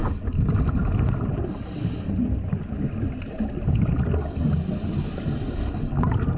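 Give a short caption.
Underwater recording of a diver breathing through a scuba regulator.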